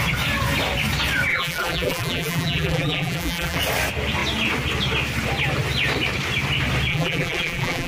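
Chickens clucking and chirping, many short high calls in quick succession, over a faint low steady hum.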